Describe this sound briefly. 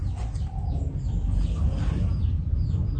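Outdoor garden ambience: small birds chirping faintly over a steady low rumble, with a few light clicks.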